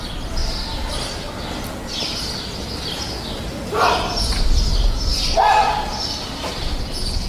Rue de la Légion dHonneur, Saint-Denis, France - Intersection of R. Legion dhonneur and R. des Boucheries
This recording is one of a series of recording, mapping the changing soundscape around St Denis (Recorded with the on-board microphones of a Tascam DR-40).
25 May 2019, 11:30